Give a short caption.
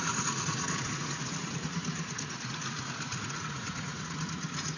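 OO gauge model train, a diesel locomotive hauling container wagons, rolling along the track with a whirring run and fine rapid clicking of wheels on rail.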